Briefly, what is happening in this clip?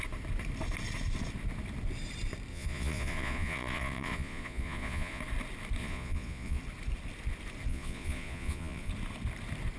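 Wind buffeting the microphone and water washing against the jetty rocks, in uneven gusts and low thumps.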